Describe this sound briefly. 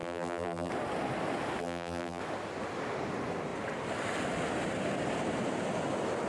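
Ocean surf washing onto the beach, with wind buffeting the microphone.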